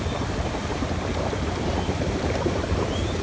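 Steady low outdoor background rumble with no distinct events. There is one faint, short rising chirp about three seconds in.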